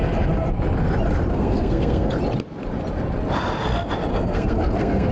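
Electric go-kart being driven hard on an indoor track: steady running noise of the kart's tyres and motor, with a brief dip about two and a half seconds in.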